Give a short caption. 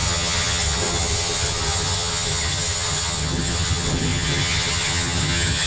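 Electric Chaos 450 PRO radio-controlled helicopter in flight.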